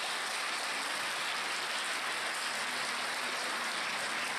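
Audience applauding, a steady, loud sound of many hands clapping.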